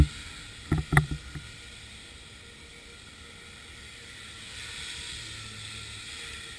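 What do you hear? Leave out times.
Radio-controlled model helicopter flying aerobatics, its rotor and motor giving a steady whir that swells and fades.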